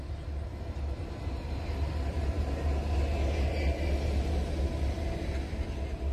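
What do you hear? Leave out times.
Diesel locomotive GM 1204 (UIC 92 53 0 64 1204-8) on a shunting move, its engine running with a deep rumble and steady hum as it approaches.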